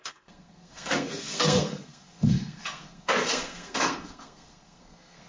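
Steel tape measure being worked across a window rough opening: the blade sliding out and retracting, as five or so short sliding rattles and clacks.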